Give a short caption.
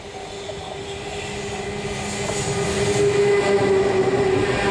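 An EH200 electric locomotive approaches and passes close by.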